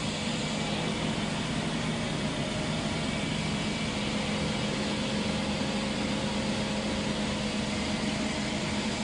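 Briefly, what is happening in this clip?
Industrial machinery of a plastics extrusion line running: a steady drone of electric motors, drives and cooling fans.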